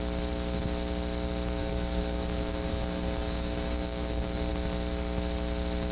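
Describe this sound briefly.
Steady electrical mains hum with a stack of overtones over a constant hiss, the noise of a blank stretch of video recording showing only static.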